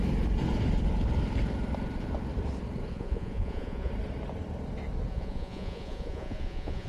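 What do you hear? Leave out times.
Wind buffeting a handheld camera's microphone outdoors.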